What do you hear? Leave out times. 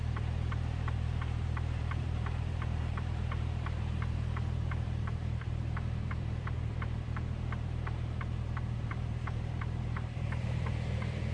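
Mercedes-Benz Antos 1833's 10.7-litre six-cylinder diesel running at low revs, heard from inside the cab as a steady low hum.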